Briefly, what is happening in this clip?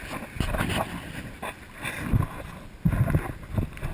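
Irregular splashing, knocks and scuffs of a person wading out of shallow water and stepping over stones and tree roots, heard through a body-worn action camera that bumps with each move. A few sharp knocks stand out.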